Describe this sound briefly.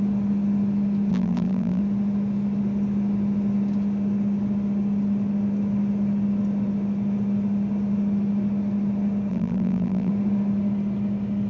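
Claas combine harvester running steadily while unloading threshed oats through its auger into a trailer, heard from the cab as a loud, even drone with one strong low hum.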